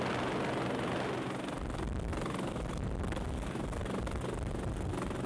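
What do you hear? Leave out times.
Helicopter noise.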